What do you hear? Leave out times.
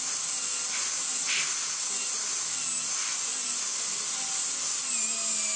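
Dental handpiece turning a Gates Glidden drill inside a root canal, widening the post space after the gutta-percha has been removed.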